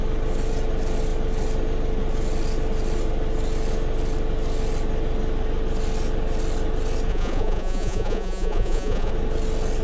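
Airbrush spraying a mist coat of grey primer in about twenty short on-off bursts of hiss, each under a second. A steady mechanical hum runs beneath.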